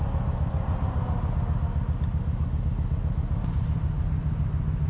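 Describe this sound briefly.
Motorcycle engine running at low speed in slowed traffic, a steady low drone.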